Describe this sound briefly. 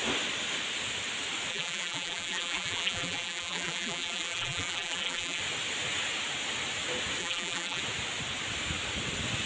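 Heavy tropical rainstorm: rain pouring down in a steady hiss as strong wind whips through palm trees, with low gusts of wind swelling now and then.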